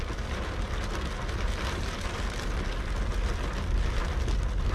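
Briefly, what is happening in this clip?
Heavy rain pelting on a car's roof and windscreen, heard from inside the cabin over the low, steady rumble of the engine driving slowly.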